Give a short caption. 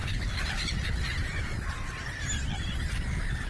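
A large flock of gulls calling, with many harsh, overlapping squawks. Wind rumbles on the microphone underneath.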